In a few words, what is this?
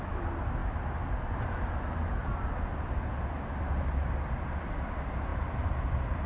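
ambient noise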